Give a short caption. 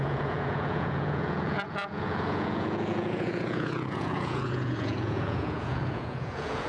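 Several heavy trucks with loud exhausts driving past one after another, their deep engine note rising and falling as they accelerate and change gear. Horn toots sound among them.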